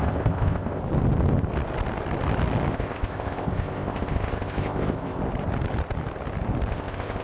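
Heavy wind buffeting on the microphone of a camera on a motorcycle moving at road speed, with the bike running underneath the wind.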